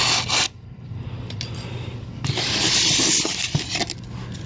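A styrofoam packing case being handled and slit open: foam scraping and rubbing with a tearing hiss of packing tape, loudest right at the start and again about three seconds in, with a few small clicks.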